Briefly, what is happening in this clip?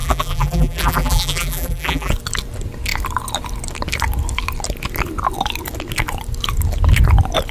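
Gum chewed close to the microphone: irregular wet smacking and clicking mouth sounds, with a couple of low thuds.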